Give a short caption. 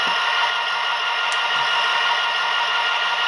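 Tsunami 2 sound decoder in an HO-scale Athearn Genesis SD60M playing diesel prime-mover sound through the model's small onboard speaker: a steady low-throttle engine drone with many held tones while the model creeps along at speed step one.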